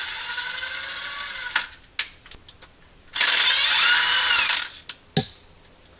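Cordless drill running in two bursts: a steady run of about two seconds, then a few light clicks, then a louder run of about a second and a half. One sharp clank follows near the end.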